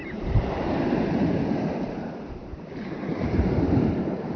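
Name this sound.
ocean waves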